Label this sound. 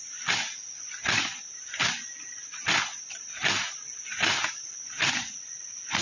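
striking strokes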